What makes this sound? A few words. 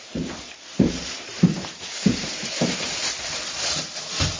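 footsteps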